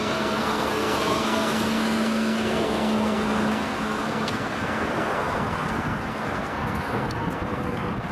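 A motor vehicle's engine running close by over road noise, its steady hum swelling towards the middle and easing off slightly afterwards.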